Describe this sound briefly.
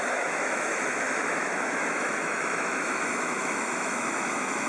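Airbus A380 jet engines running as the airliner taxies and rolls along the runway, loud and steady.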